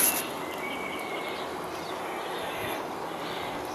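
A short knock right at the start, then a steady, quiet outdoor background with a faint brief high tone about a second in.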